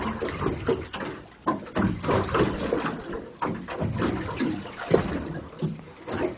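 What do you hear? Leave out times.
Sea water lapping and splashing against the hull of a small drifting boat, coming in irregular slaps.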